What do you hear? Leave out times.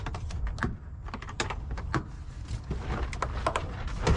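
Hard plastic clicks and knocks of a Milwaukee Packout organizer as it is closed, latched and lifted.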